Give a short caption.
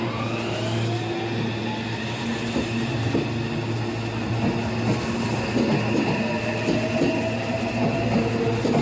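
Meitetsu 2000 series μSKY electric train moving along the platform and gathering speed.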